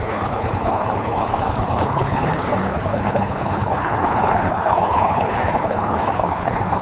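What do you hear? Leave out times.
Motorcycle engine idling at a standstill while road traffic passes, with the hiss of the passing cars swelling and fading.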